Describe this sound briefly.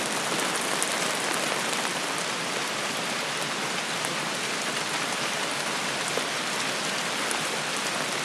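Steady rain falling, an even hiss with a few sharper drops now and then.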